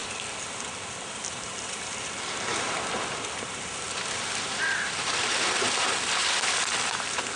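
Dry reeds and grass rustling and crackling, louder from about halfway through and stopping just before the end, with a few sharp snaps.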